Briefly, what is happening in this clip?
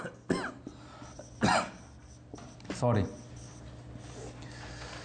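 A man coughing.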